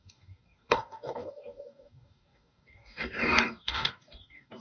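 A lighter clicked as a joint is lit, with light knocks and handling noise; a short breathy rush about three and a half seconds in, and a faint steady tone begins near the end.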